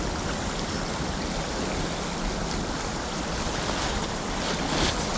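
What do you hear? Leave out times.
Steady rushing of a flowing chalk stream, with a low rumble underneath.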